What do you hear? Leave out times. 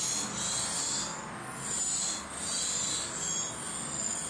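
Great tit nestlings begging.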